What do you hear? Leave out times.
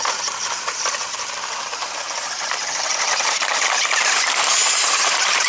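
Toy-grade RC off-road buggy driving over gravel: its small electric motor whines, the pitch rising and falling with the throttle, while the tyres crunch and kick up loose stones in a steady clatter of small clicks.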